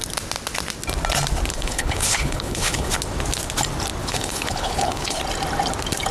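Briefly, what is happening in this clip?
Wood campfire crackling and popping.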